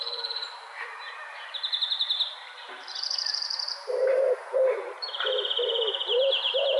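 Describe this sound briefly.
Night insects calling.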